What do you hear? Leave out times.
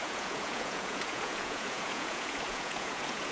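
Steady running stream water with a few isolated clicks.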